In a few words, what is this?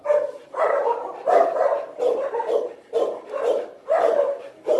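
dog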